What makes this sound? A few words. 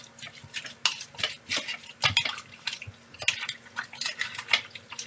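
spoon stirring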